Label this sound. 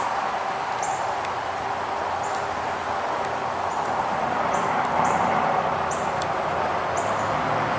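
bird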